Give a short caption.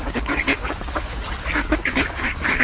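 A flock of ducks quacking, many calls overlapping without a break.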